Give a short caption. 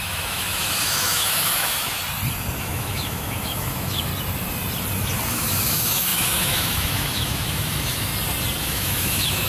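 Wind rumbling on the microphone outdoors.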